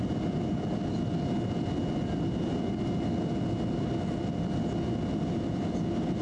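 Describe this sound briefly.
Cabin noise of a Boeing 767-300ER airliner in climb, heard from a seat over the wing: a loud, steady rush of jet engines and airflow.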